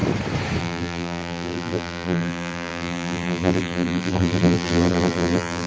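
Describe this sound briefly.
Traffic driving past on a rain-soaked street, tyres on wet tarmac making a steady hiss, with gusts of wind buffeting the microphone.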